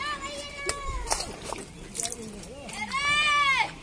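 Two faint, drawn-out mewing calls from an animal, each rising then falling in pitch: one in the first second, and a louder one about three seconds in.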